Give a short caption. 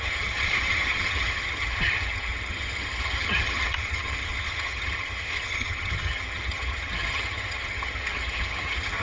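Kayak on a river: a steady, quiet hiss of moving water with small splashes, over a low rumble.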